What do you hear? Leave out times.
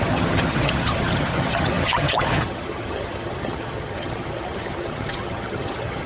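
Steady running-water sound with scattered sharp clicks and short pops, as a foam topwater fly is stripped across the surface in quick little pops.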